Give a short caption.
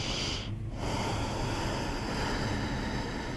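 A woman breathing slowly and deeply through her nose close to the microphone.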